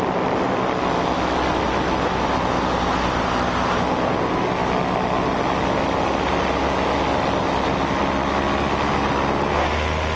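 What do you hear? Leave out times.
Nitro 200 paramotor's two-stroke engine and propeller running steadily in flight, with wind rushing past the microphone.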